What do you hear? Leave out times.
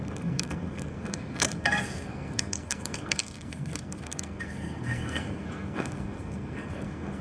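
Toasted sesame seeds being sprinkled by hand over dough rings on a paper-lined baking tray.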